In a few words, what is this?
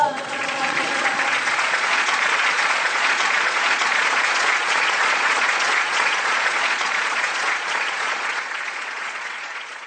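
applause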